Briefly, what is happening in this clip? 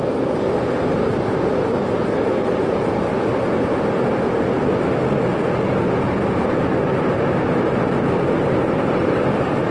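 Jet engines of a four-engine Airbus A340-600, its Rolls-Royce Trent 500s, as the airliner rolls along the runway.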